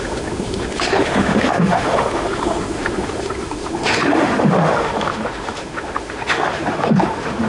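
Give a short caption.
Canoe being paddled.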